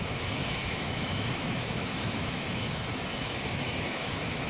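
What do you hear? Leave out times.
Twin Jakadofsky PRO 6000 model turbine engines of a large-scale Kamov Ka-52 model helicopter running, growing steadily louder as they spool up, with a thin high whine over a dense rushing noise.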